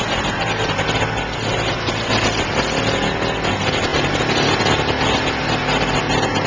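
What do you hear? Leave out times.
Off-road side-by-side engine running under load while driving through a shallow creek, with water splashing.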